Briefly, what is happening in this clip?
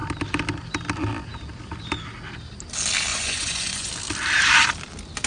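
Handling noises: clicks, knocks and rustling as a plastic bucket is moved about among dry undergrowth.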